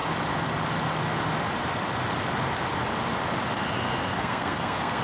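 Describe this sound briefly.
Evening backyard ambience of insects.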